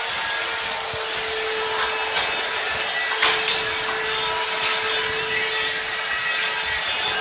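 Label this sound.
hum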